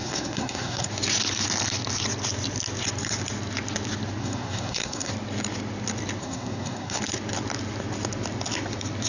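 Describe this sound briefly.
Foil-backed gum wrapper crinkling and crackling under the fingers as it is flattened and creased, in many short, irregular crackles.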